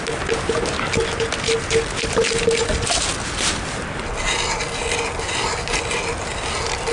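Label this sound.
auger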